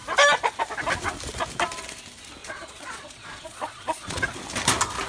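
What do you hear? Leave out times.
A flock of Black Australorp chickens clucking and flapping their wings as they crowd a feeder at feeding time, with scuffling and pecking.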